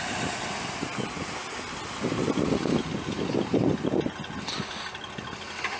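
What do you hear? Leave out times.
The 1986 GMC C3500's 5.7-litre V8 gas engine running at idle.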